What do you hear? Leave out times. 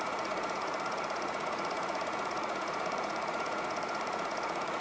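Super 8 film projector running with a steady mechanical whir.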